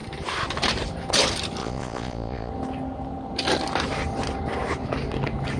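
A few sharp knocks and crunches over a steady low mechanical hum. The loudest knock comes about one and a half seconds in, and another just before four seconds.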